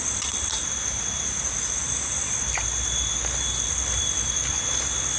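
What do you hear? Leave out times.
Steady insect chorus trilling in several unbroken high-pitched tones, with a few light clicks scattered through it.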